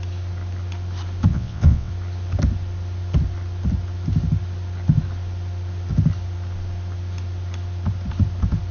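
Computer keyboard being typed on: about a dozen irregular keystrokes, starting about one and a half seconds in, over a steady low electrical hum.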